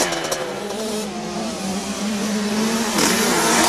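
Motocross bike engines running at high revs, their pitch rising and falling as the bikes accelerate, growing gradually louder.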